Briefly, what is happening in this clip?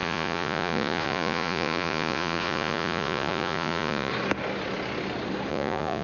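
Minibus engine idling steadily, a low even hum.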